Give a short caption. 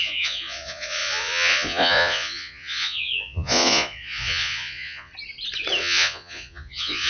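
Paper booklet pages being handled and turned, giving bursts of rustling and crinkling.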